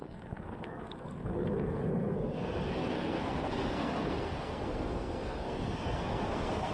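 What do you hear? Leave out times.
Ocean surf breaking and washing up the sand in swelling rushes, with wind rumbling on the microphone.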